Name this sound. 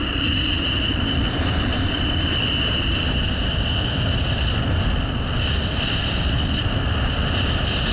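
wind noise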